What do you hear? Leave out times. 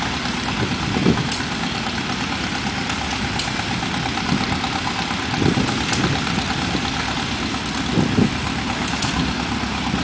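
Small antique farm tractors and riding garden tractors running as they drive past in a slow procession, a steady mix of engine noise with a few short louder swells.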